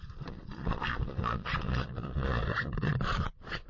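Loud, rough scraping and rubbing close to a body-worn camera's microphone, with heavy low rumble and many short knocks, as a gloved hand gropes along the rim of a half-submerged rubber tire in muddy water. The noise drops out briefly near the end.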